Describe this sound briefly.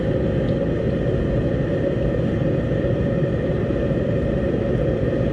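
Battered chicken pieces deep-frying in hot oil in a steel wok over a commercial gas wok burner: a steady rumble of the burner under the sizzle of the oil.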